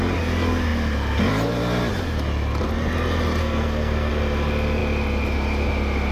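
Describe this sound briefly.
Can-Am Outlander ATV engine running under way as the quad is ridden.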